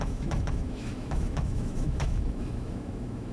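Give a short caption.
Chalk writing on a blackboard: about a dozen short, irregular taps and scrapes as letters are formed, over a steady low rumble.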